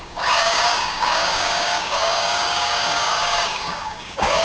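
A small electric motor whirring steadily. It starts about half a second in, cuts out briefly near the end and starts again.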